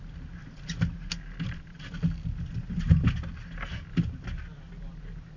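Boat engine running with a steady low hum, under a run of irregular heavy thumps and knocks from about half a second in until near the end.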